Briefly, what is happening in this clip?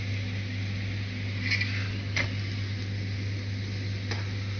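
Stuffed radish paratha sizzling as it fries on a hot iron tawa, with a few sharp metal clicks from the steel tongs as it is lifted and turned.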